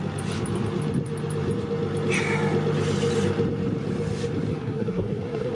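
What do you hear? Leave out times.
Outboard motor idling steadily under the boat's hull, with scattered light clicks and knocks on top.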